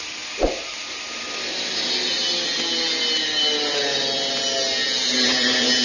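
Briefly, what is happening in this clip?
TIG welding arc on thin 304 stainless steel pipe.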